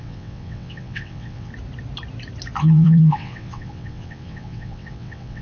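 Red wine pouring from a bottle through a pour-spout topper into a wine glass, a faint trickle with small drips. About halfway through comes a brief low hum, the loudest sound.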